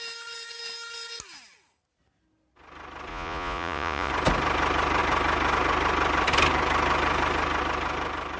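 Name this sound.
toy mixer motor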